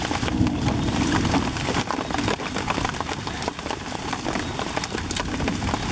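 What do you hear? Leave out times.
Steady rain falling on leaves and grass, a dense hiss with many small drop taps throughout.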